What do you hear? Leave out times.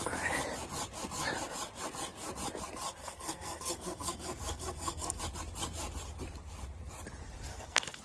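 Folding hand saw cutting through a dead log.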